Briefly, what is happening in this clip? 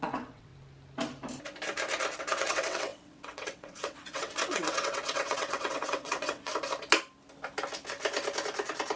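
Hand work on a plastic car air filter housing: long stretches of rubbing and scraping against the plastic, broken by short pauses.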